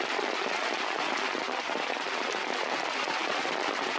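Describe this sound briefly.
Steady rain falling, a dense, unbroken patter of drops.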